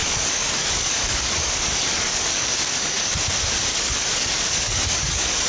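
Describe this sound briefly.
Steady, even rush of a tall waterfall.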